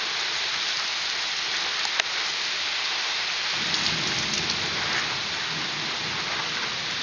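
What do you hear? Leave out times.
Heavy rain pouring down steadily during a bow-echo squall-line thunderstorm, a dense loud hiss.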